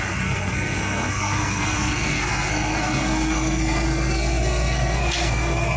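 Heavy truck's diesel engine passing close by, its deep rumble building as it nears and goes past, with a steady engine whine over it. A brief sharp hiss cuts in about four and a half seconds in.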